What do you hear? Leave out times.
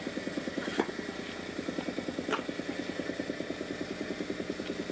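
Petrol-engined soil compactor running steadily, tamping an earth house floor.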